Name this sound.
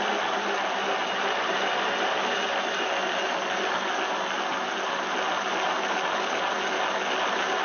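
concrete grinder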